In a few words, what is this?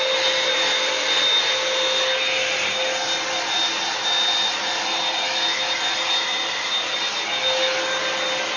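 hair dryer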